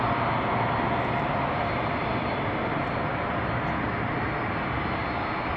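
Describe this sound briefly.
Jet airliner engines running at taxi power.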